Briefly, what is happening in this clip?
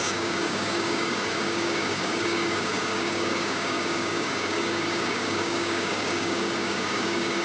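Band saw running steadily with a regular pulsing hum while its blade cuts through a plywood board.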